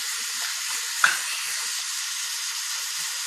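Rotating electric toothbrush running steadily while brushing teeth, with one sharp click a little under one and a half seconds in.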